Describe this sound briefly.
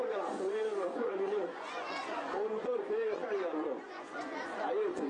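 Speech: a man speaking without pause into a corded handheld microphone.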